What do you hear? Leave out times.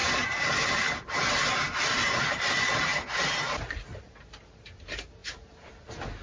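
A zebra window blind being pulled up.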